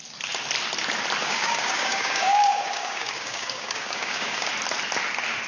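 Audience applauding, swelling in about half a second and fading out near the end, with a short rising-and-falling tone about two and a half seconds in that is the loudest moment.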